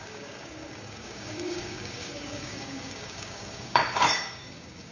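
Beaten egg frying gently in a nonstick frying pan over a low gas flame, a soft steady sizzle. About four seconds in, two sharp clinks of kitchenware knock against the pan or a dish.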